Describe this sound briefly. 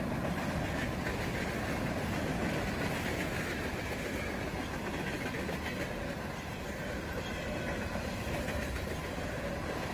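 Freight train of covered hopper cars rolling past at close range: a steady, loud rumble of steel wheels on the rails that does not let up.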